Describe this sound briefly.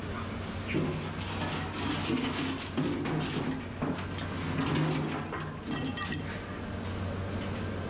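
An engine running steadily.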